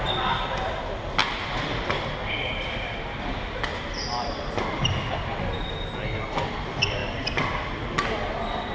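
Badminton rally: rackets striking a shuttlecock in a string of sharp cracks about a second apart, with short high squeaks of sneakers on a gym floor, in a large echoing gymnasium.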